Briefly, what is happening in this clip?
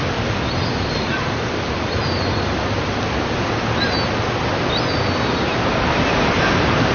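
Ocean surf: waves breaking and washing up a sandy beach, a steady rush of water.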